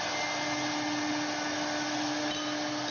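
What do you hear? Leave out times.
CNC router spindle running at speed and cutting circles into a wood board.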